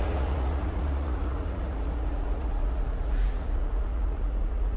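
Heavy rotator tow truck's diesel engine running steadily, a deep even hum, as it holds a box truck up on its boom. There is a short, faint hiss about three and a half seconds in.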